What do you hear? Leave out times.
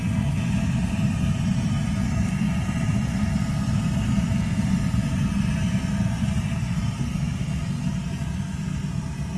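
Electric mash pump on a home-brewing rig running with a steady hum.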